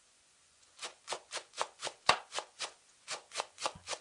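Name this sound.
knife chopping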